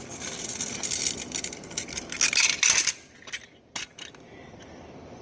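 Kick scooter rolling up over pavement close to the microphone as a steady hiss, then a loud clatter about two and a half seconds in and a few sharp clicks a second later.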